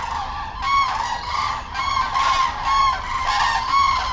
GRUES CENDRÉES EN MIGRATION NOCTURNE SAINT PIERRE DU MONT - 63 Rue Jules Ferry, 40280 Saint-Pierre-du-Mont, France - GRUES CENDRÉES DANS LA BRUME
Extraordinaire théâtre des oreilles que ces Grues Cendrées en pleine migration qui passaient ce soir là par Saint Pierre du Mont à proximité de Mont de Marsan. Le brouillard est établie, comme une brume, et seuls leurs chants sont présent et même très présent! Spectacle sublime et incroyable dans un cadre urbain!
Nouvelle-Aquitaine, France métropolitaine, France